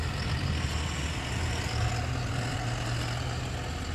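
Heavy diesel tipper truck engine running steadily with a deep, low hum as the truck moves over dirt.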